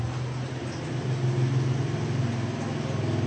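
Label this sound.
motor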